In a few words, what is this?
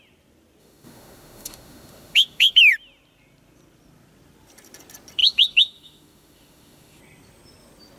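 bulbul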